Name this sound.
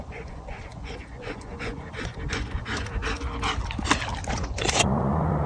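dog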